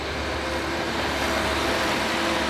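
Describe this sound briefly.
Diesel railcar approaching and passing.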